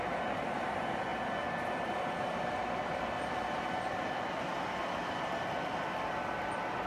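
Electric model trains running on a layout: a steady rolling rumble of wheels on track mixed with a steady motor hum from several trains at once, as a long train of freight cars passes close by.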